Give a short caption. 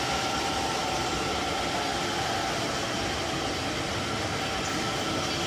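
ITX-Saemaeul electric multiple-unit train approaching and running along the platform. A faint rumble builds slowly.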